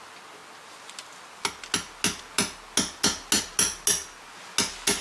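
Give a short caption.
Sharp metallic clicks from a hand tool working the handwheel hub of a cast-iron book press.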